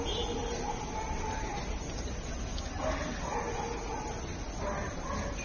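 Night insects trilling: a steady, high-pitched, rapidly pulsing chirr.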